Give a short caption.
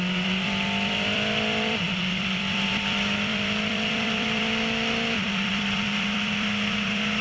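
Formula Renault race car's four-cylinder engine at racing speed.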